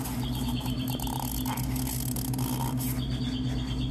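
Shop rag being rubbed around inside a cut-open steel oil filter can, a faint scrubbing and squeaking over a steady low hum.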